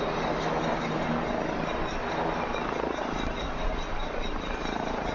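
Bell 429 twin-turbine helicopter running as it touches down and settles onto its skids: steady rotor and engine noise with a high whine over it.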